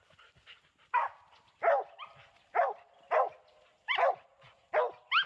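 Cur dog barking at the base of a tree in short, evenly spaced chop barks, about one every half second to second. This is the steady tree bark of a cur that has treed game.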